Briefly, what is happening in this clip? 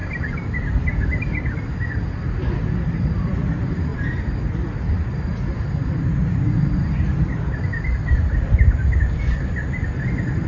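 Tropical orchard ambience: a steady high insect drone.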